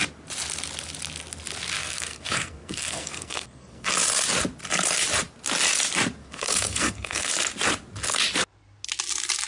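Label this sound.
slime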